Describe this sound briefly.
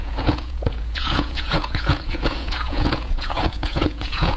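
Close-miked crunching and chewing of a mouthful of shaved ice: a quick, unbroken run of crisp crunches.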